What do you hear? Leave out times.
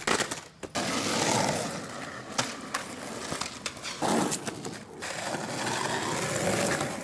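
Skateboard wheels rolling over rough asphalt and concrete.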